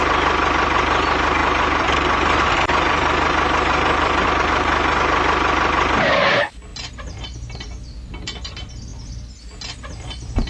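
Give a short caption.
A small motor runs steadily with a constant whine and a low hum.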